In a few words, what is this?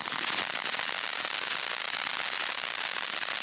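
firework fountain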